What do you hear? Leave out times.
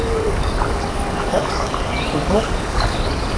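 Riverside ambience: a steady high-pitched insect buzz with scattered short bird chirps over a low rumble.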